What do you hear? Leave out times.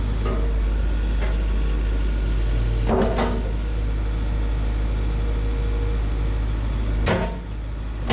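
Atlas 140W wheeled excavator's diesel engine running steadily as the boom and bucket are worked.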